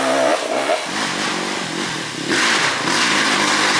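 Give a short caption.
Off-road dirt bike engines revving up and down in short bursts, the throttle blipped constantly over rough, rocky ground.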